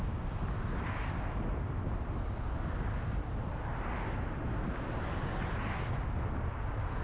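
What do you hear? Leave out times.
Car on the move in traffic: steady low road and engine rumble.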